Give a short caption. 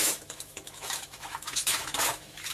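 Clear plastic folder sheet and paper crackling and rustling in irregular bursts as they are handled and pulled apart.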